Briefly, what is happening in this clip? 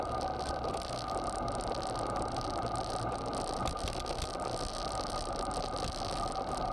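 Yamaha XJ6's 600 cc inline-four engine running as the motorcycle rides at low speed, its pitch rising several times as the throttle opens.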